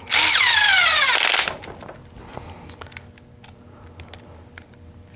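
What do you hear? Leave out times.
Small electric screwdriver driving a screw: its motor whine drops in pitch as the screw tightens, ending in a short rapid rattle as it seats.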